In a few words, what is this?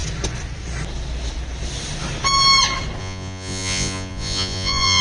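animal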